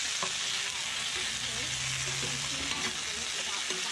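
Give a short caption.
Sausages and baked beans sizzling in a cast-iron frying pan on a wood-burning stove while a spoon stirs them.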